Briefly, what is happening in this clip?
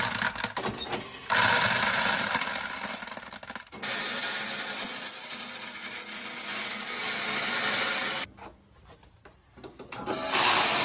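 Hardwood smoker pellets pouring in a stream into a pellet grill's hopper, a dense rattling rush of many small pellets.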